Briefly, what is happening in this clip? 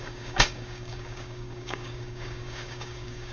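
Cloth rustling and being handled as pants are pushed into a jacket sleeve.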